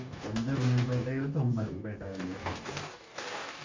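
People talking in low voices, with a voice held low and steady for about a second, and scattered clicks and rustles of things being handled on a work table.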